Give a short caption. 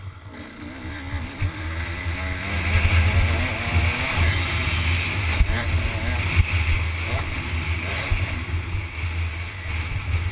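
Dirt bike engine revving up and easing off in several long swells, its pitch rising and falling, with a low wind rumble on a helmet-mounted microphone.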